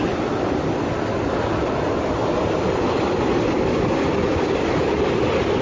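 Surf washing in over sand and rocks at the water's edge: a steady rush of waves that swells a little about halfway through, with a low rumble underneath.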